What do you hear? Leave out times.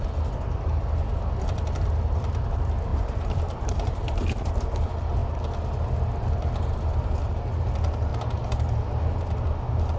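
Scania DC13 diesel engine and driveline of a bus under way.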